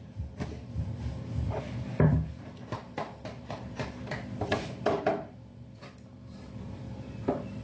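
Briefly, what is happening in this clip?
Kitchen clatter: many short clinks and knocks of pots and utensils handled at a gas stove.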